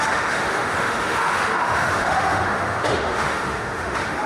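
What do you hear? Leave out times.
Ice hockey play in front of the net: skates scraping the ice and sticks and puck clacking.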